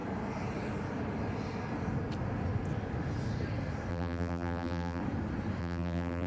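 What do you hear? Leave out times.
Airbus A321XLR twin-engine jet airliner flying past, its turbofans giving a steady rush of jet noise.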